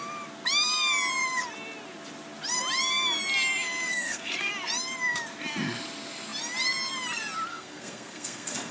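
Kittens meowing: a string of about seven high-pitched meows, some short and some drawn out.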